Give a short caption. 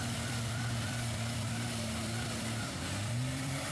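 Engines of lifted pickup mud trucks held at high revs while plowing through a mud bog, with mud and water thrown up by the tyres. The engine pitch drops and climbs again several times as the throttle is eased and reapplied.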